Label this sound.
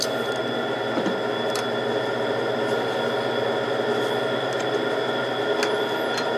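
power planer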